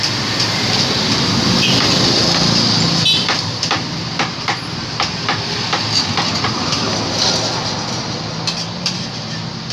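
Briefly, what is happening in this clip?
Scattered clicks and taps as a motorcycle stator and its cover are handled during repair work, over a steady low rumble like a vehicle engine running.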